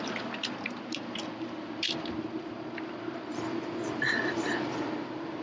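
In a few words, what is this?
tire valve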